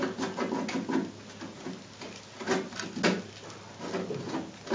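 Hand picking and scraping at flaking rust on the edge of a corroded hole in a vehicle's sheet-metal wheel arch: faint scratches and small clicks, a quick cluster at first, then a few separate ones.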